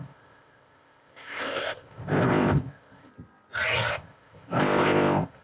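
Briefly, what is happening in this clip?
Rotary cutter blade rolling through pieced quilting fabric against a ruler on a round cutting mat.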